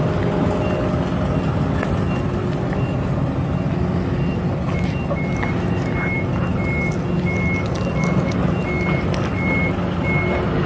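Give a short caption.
A vehicle's engine running steadily.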